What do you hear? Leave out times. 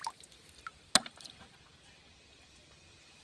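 Shallow pond water splashing and dripping as someone wades and reaches into it.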